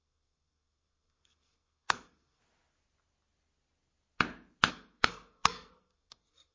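Bench chisel being struck on its handle as it chops straight down at a shoulder line in a wooden workpiece: one sharp knock, then four evenly spaced blows about two and a half a second apart, followed by three lighter taps near the end.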